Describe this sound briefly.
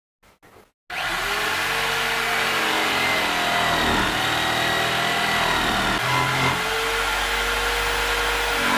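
A handheld electric power tool cutting wood.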